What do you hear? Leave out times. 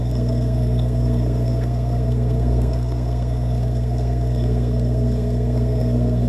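Aquarium filter running, heard underwater through a GoPro's waterproof housing: a steady low hum under a muffled rush of flowing water.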